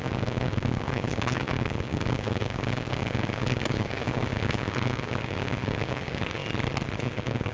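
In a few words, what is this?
film soundtrack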